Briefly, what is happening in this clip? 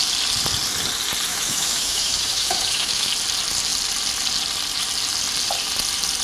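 Venison shanks sizzling steadily in hot fat in a cast iron Dutch oven as they brown over medium heat. A few light clicks come from the metal tongs turning the meat in the pot.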